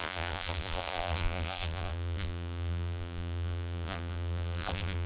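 Paper pages of a book being handled: light rustling and small clicks in the first two seconds, then a few isolated ticks, the sharpest just before the end, over a steady low hum.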